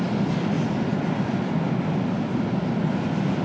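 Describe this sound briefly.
Freight train crossing a steel truss railway bridge: a steady low rumble.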